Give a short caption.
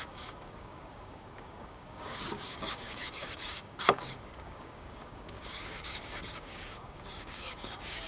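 Carbon match-fishing pole being slid and handled, rasping against clothing and kit in bursts of rapid short scraping strokes, with a few sharp knocks.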